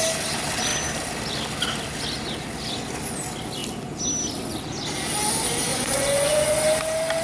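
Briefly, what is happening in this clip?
Brushless electric motor of a Kunray 3000 W, 72 V go-kart conversion whining as the kart drives laps, its pitch rising several times as it speeds up.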